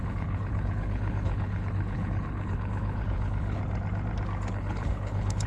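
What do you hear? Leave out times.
A 225-horsepower outboard motor idling with a steady low hum.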